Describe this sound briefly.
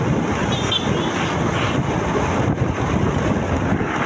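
Steady rush of wind and road noise from a motorcycle under way.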